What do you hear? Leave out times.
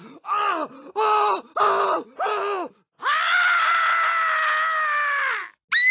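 A girl screaming and squealing in pain as a yabby (freshwater crayfish) nips and hangs on her finger: a run of short yelps, one long cry.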